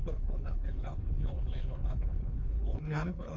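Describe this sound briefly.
A man talking over the steady low rumble of a car cabin on the move: road and engine noise under the voice.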